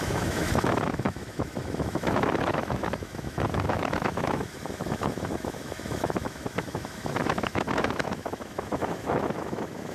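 Wind buffeting the microphone on a moving motorcycle, loud and gusting, over the motorcycle's road and running noise.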